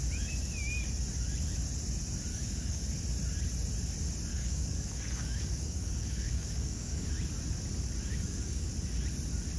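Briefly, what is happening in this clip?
Outdoor ambience: a steady high chirring of insects.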